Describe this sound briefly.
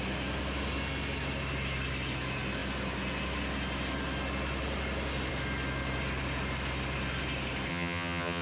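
Engine-driven Frick sawmill running with a steady engine drone, its circular blade cutting through a pine log.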